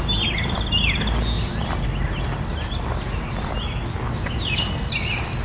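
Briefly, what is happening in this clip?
Songbirds chirping over and over, in short repeated calls.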